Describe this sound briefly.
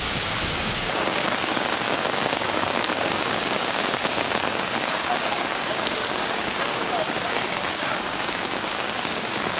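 Heavy thunderstorm rain and floodwater rushing across a flooded street, a steady hiss.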